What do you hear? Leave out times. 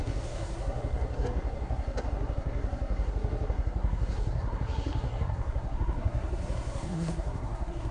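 Motorcycle engine idling steadily, an even low putter.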